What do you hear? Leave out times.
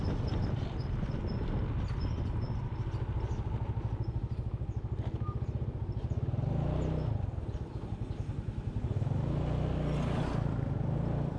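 Small motor scooter's engine running while being ridden.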